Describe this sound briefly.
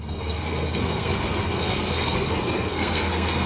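Crawler bulldozer working: a steady engine drone under high squealing from its steel tracks, with a few sharp clanks.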